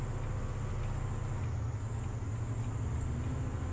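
Semi-truck's diesel engine and road noise heard from inside the cab while driving: a steady low drone, with a faint high whine over it.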